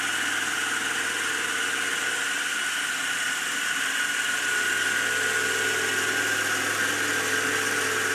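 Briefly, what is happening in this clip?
Titan TM20LV CNC milling machine cutting an aluminium block.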